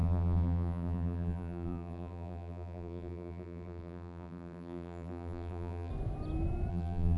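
Car road and wind rumble fading as the car slows to a stop, then building again as it pulls away. A thin whine from the car falls in pitch as it slows and rises again as it speeds up.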